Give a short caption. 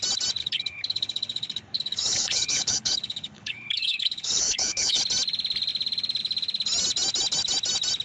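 Looped lure recording of the red-headed prenjak's calls.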